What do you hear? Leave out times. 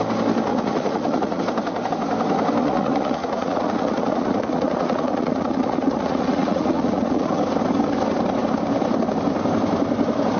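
JGSDF Bell UH-1 helicopter running steadily overhead: the beat of its two-bladed main rotor over its turboshaft engine.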